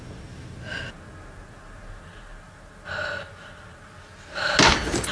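A woman's breaths and gasps, then two sharp, loud gunshots about a second apart, each with a short decaying tail.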